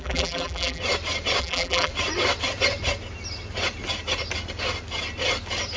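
Hand saw cutting through a log, its teeth rasping through the wood in quick, even back-and-forth strokes, about five a second.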